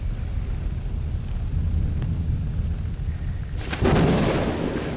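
Thunderstorm recording: thunder rumbling low and steady, then a sharp, loud thunderclap about three and a half seconds in that fades away over a second or so.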